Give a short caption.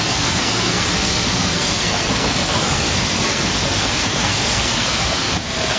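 Street trams moving through a stop in the rain: a steady hiss of rain and wet street noise.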